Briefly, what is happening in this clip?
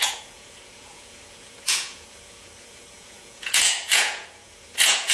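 Replica M1911 pistol's slide being racked by hand over and over, sharp metallic clacks of the slide and action cycling.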